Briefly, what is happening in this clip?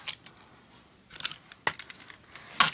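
Toy trains and plastic track being handled by hand.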